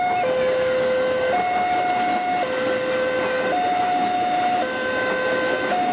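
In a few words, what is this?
level crossing alarm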